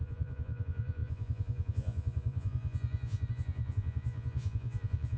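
Farm bike engine idling, a steady low pulse of about a dozen beats a second.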